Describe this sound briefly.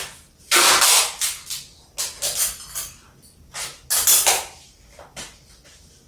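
Packing tape pulled off the roll and wound around a coiled package in repeated short, noisy pulls, some louder than others, with brief quiet gaps between.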